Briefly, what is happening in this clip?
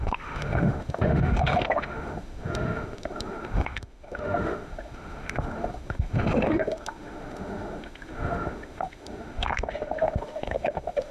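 Muffled underwater sound of water gurgling and bubbling, heard from a camera in a waterproof housing, with many irregular clicks and knocks.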